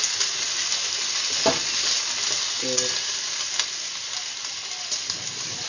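Chopped onion and green capsicum sizzling in hot oil in a metal kadai, stirred with a steel spatula that scrapes and clicks against the pan a few times.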